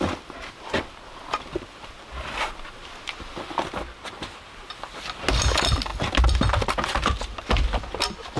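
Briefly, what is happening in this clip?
Axe work at a wooden chopping block: irregular chopping strikes and split pieces of firewood knocking and clattering together.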